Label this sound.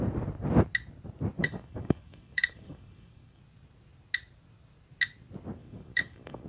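Geiger counter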